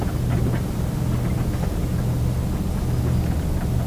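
Boat engine idling with a steady low hum. A single sharp click near the end.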